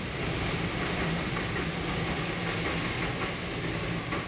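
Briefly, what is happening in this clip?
A passenger train passing.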